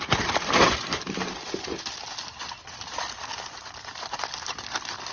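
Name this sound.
handling noise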